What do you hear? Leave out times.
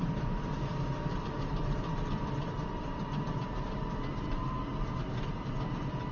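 Fendt Vario tractor heard from inside the cab while driving: a steady engine drone with a high whine from the drive that drifts slightly in pitch.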